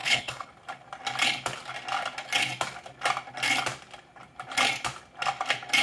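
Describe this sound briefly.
A 3D-printed bullet feeder for 9mm reloading running.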